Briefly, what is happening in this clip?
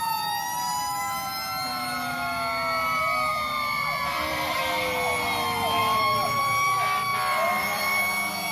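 Several fire trucks and an ambulance sounding their sirens at once, overlapping wails that rise and fall at different speeds, with one long slow fall like a mechanical siren winding down.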